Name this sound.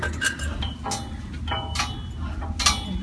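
clicks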